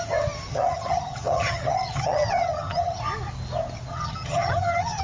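Five-week-old Norwegian Buhund puppy whining and yipping: a string of short, high, wavering whines repeated every fraction of a second.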